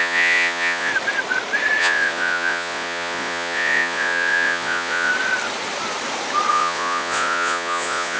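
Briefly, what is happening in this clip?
A person whistling a slow, wandering tune of short notes that step up and down.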